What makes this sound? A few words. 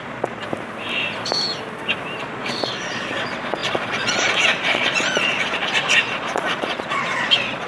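gulls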